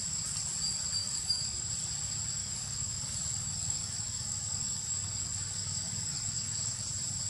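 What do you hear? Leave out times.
Insects calling in a steady, high-pitched continuous drone, over a low steady rumble.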